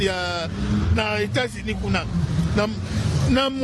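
A man speaking in short, loud phrases over a steady low background rumble.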